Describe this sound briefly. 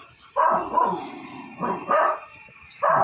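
Philippine native dog puppies and an older dog at play, barking in short bursts.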